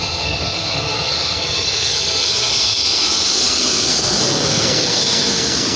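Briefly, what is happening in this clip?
Twin-engine jet airliner on final approach with its landing gear down, passing low overhead.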